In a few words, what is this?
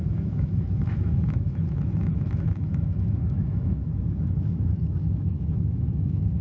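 airliner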